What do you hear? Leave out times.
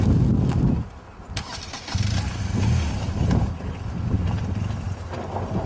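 BMW R 1200 GS adventure motorcycle's flat-twin boxer engine being ridden off-road, the throttle opened and closed in repeated surges as it climbs a dirt mound.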